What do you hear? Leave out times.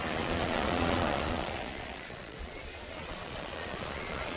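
Small waves breaking and washing up a sandy shore.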